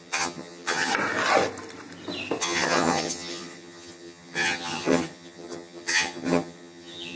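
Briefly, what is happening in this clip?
A long metal ladle stirring a thick chicken korma in a metal cooking pot, scraping and clinking against the pot's sides and bottom in a run of irregular strokes.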